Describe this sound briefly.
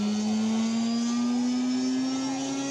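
Skyshark Lightning 25 brushless motor spinning an EP 1170 propeller.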